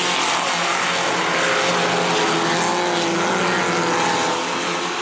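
Engines of several Pro 4 dirt-track race trucks running hard together at racing speed, several engine notes overlapping and shifting slightly in pitch.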